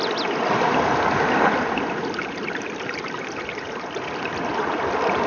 stream on the gravel of the current in the sea, White Sea, Russia - stream on the gravel of the current in the sea
Stream on the gravel of the current in the sea.
Ручей по гальке текущий в море, в лесу поет птица.